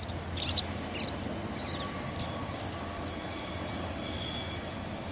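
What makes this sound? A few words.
bird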